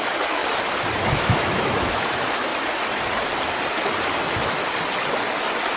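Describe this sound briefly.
Steady rushing water, an even wash of surf-like noise.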